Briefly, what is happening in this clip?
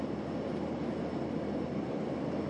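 Steady engine and airflow noise inside a jet airliner's cabin on descent: an even rumble with a faint, steady high whine above it.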